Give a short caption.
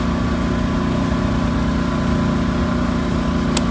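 Taiwan Power (清水牌) GT2000W 79 cc inverter generator running at a steady speed.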